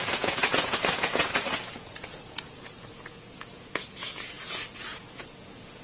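Wooden spatulas scraping and tossing fried rice in a metal wok: a rapid run of scrapes and rattling grains for about two seconds, a lull, then another burst of stirring about three and a half seconds in.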